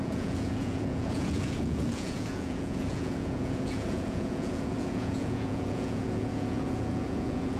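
Scania K230UB bus heard from inside the cabin while on the move: its DC9 diesel engine and ZF Ecomat automatic gearbox make a steady drone, with road noise, easing slightly about two seconds in.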